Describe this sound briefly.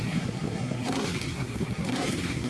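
Harley-Davidson Road Glide CVO's 110 cubic-inch V-twin running steadily at idle with a loud, even low pulsing, just after a fuel filter change.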